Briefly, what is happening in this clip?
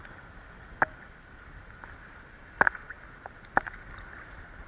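Water lapping and splashing against a snorkeler's action camera at the surface, with scattered sharp clicks.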